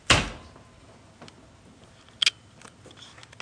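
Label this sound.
knock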